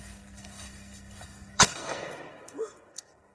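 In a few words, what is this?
revolver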